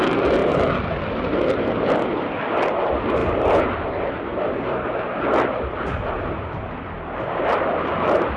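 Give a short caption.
Jet engine noise from a Spanish Air Force F/A-18 Hornet's twin afterburning turbofans during a flying display.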